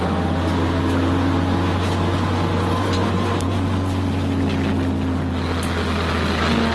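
Toyota Starlet Glanza EP91 race car's engine heard from inside the cabin at speed, a steady running note whose pitch drifts up and down with the throttle.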